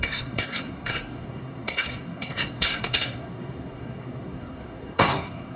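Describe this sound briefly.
A metal spoon clinking and scraping against an enamelled cast-iron pot while chili is stirred.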